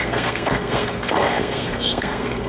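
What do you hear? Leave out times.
Small plastic toy parts clicking and clattering as they are handled.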